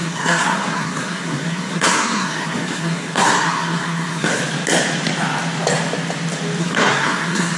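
Pickleball paddles striking a hard plastic pickleball in a rally: four sharp pops roughly one and a half seconds apart, the last the loudest, with quieter taps between, echoing in a gym over a steady low hum.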